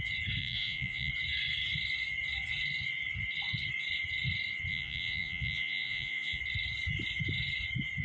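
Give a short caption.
Night-time insect chorus: a continuous high-pitched cricket trill.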